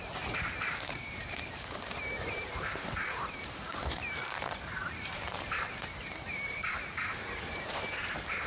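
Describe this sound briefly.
Crickets trilling continuously at a high, steady pitch.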